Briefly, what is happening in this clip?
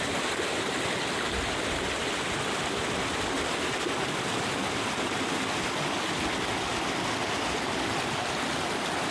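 Steady rushing of a stream's flowing water.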